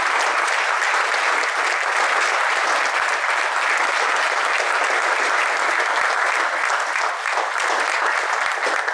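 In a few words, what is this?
audience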